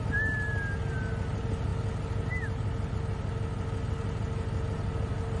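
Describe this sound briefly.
An engine running steadily with a constant hum.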